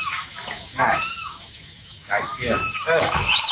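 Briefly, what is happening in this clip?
Animal calls: a run of short chirping calls.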